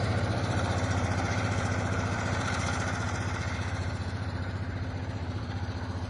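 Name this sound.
freight train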